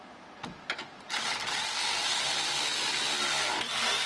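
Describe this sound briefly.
Cordless electric ratchet running in two long bursts, spinning brake caliper adapter bracket bolts into the hub knuckle.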